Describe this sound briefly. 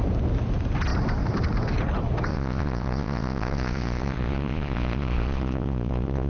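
Loud, steady rush of wind blasting across a skydiver's camera microphone, a dense rumbling roar with no breaks.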